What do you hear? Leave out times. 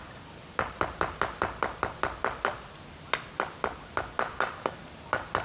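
Wooden mallet striking a carving gouge into a split log.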